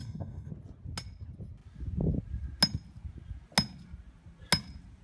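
A hammer striking the top of a metal ground rod for an electric fence energizer, driving it into the soil. There are five sharp metallic blows, each with a short ring, about one a second with a slightly longer gap after the second.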